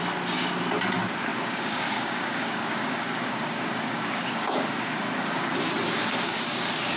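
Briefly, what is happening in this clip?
Broth in an aluminium pan simmering on a gas burner, with a steady hiss.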